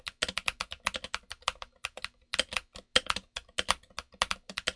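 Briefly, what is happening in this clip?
Redragon K530 mechanical keyboard with Gazzew U4Tx tactile switches, SA-profile ABS keycaps, switch pads and felt, typed on fast and continuously: a dense run of keystrokes.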